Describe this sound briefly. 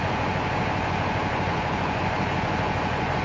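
Steady mechanical drone like an idling engine: an even low hum with a steady higher tone over it, holding level without change.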